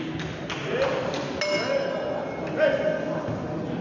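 A bell struck once to start the round, ringing briefly over voices in the hall, with a few sharp knocks just before it.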